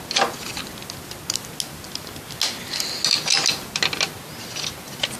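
Plastic Lego bricks clicking and tapping as they are handled, set down on a wooden table and pressed together: scattered sharp clicks, with a quick run of them a little past the middle.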